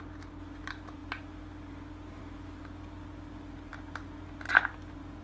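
Sparse small clicks and taps of a magnetic antenna mount being handled while a screwdriver works at its screw, the loudest clatter about four and a half seconds in. A faint steady hum runs underneath.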